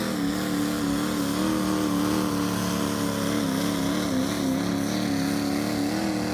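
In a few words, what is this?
truck engine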